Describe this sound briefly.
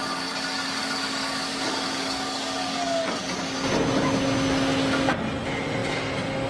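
CNC band saw cutting a steel H-beam under coolant spray: a steady mechanical whine whose pitch shifts several times during the cut.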